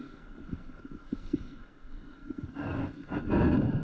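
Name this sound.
wind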